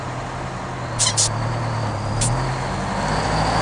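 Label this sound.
bus engine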